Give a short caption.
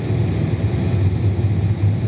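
Catamaran's engines running underway.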